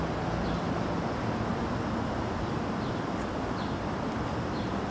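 Steady outdoor background noise with a few faint, short high chirps.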